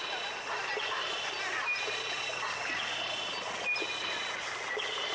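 Birds chirping and calling, with short high whistled notes every second or two over a steady background hiss.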